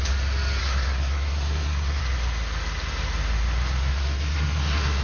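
Off-road vehicle driving, a loud steady low rumble. A short pitched tone, like a horn toot, sounds right at the end.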